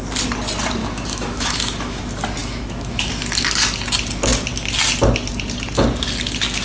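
Foil wrapper being peeled by hand off a Kinder Surprise chocolate egg: faint, irregular crinkling and rustling with small clicks.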